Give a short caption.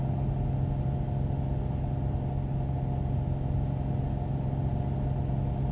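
Single-engine light aircraft's engine and propeller running steadily in cruise flight, heard from inside the cockpit: a constant muffled drone with a strong low hum.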